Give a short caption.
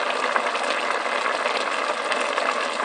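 Pot of chopped meat simmering in a shallow brown sauce: a steady bubbling and crackling that keeps up evenly throughout.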